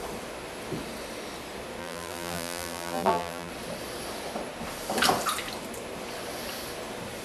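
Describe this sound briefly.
Wet clay rubbing and squelching under a potter's hands on a spinning potter's wheel.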